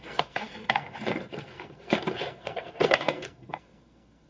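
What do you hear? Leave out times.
Thin plastic jug being handled and cut apart with a knife: irregular crackling, scraping and knocking of the plastic.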